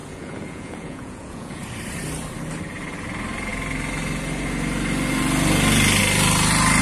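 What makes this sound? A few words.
motor vehicle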